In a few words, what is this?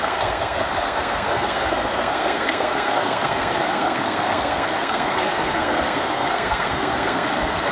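river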